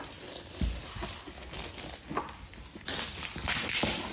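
Shiny metallic foil gift wrap being pulled and torn off a cardboard box: light handling rustles at first, then a burst of loud crinkling and tearing about three seconds in.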